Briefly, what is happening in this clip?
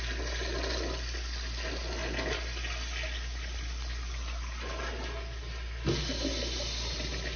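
Universal Rundle Colby urinal flushing.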